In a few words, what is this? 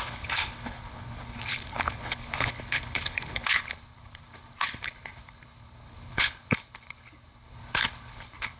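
BB gun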